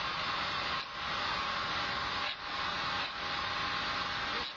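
Steady, loud hiss of air rushing at a pneumatic control valve's air supply, dipping briefly about a second in, again at about two and a half seconds and just before the end.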